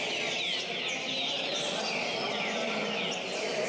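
Several caged green-winged saltators (trinca-ferro) singing at once: dense, overlapping phrases of quick downward-sliding whistled notes, with no pause.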